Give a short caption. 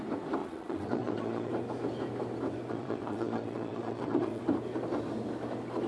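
Front-loading Waveforce 14 kg washing machine tumbling wet clothes on its Jeans programme, with water sloshing and the laundry knocking against the drum.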